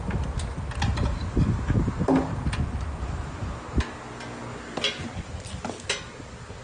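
Handling noise: rumbling and rubbing with scattered clicks and knocks as the bandsaw and its power cord are handled. One sharp knock with a brief ringing comes about two and a half seconds in. After that it is quieter, with a faint hum and a few light clicks.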